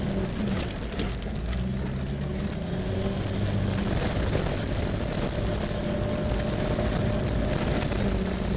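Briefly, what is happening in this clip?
A truck engine running at low speed on a rough dirt road, heard from inside the cab. Its pitch rises and falls as the throttle changes. Scattered clicks and rattles come from the vehicle jolting over the bumps.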